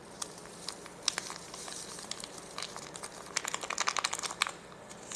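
A small packet of sazón seasoning being torn open and crinkled by hand: a run of small crackles and ticks, busiest about four seconds in.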